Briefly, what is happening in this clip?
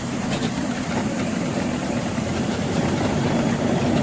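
Powered wheelchair's electric drive motors and reduction gearboxes running steadily as it rolls over paving stones, a continuous drone with tyre noise. There is no grinding from the gearbox, the sign that its grinding fault is not present.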